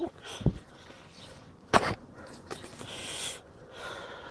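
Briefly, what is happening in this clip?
Rustling of grass and undergrowth with scattered knocks as a length of garden hose is dragged through the vegetation.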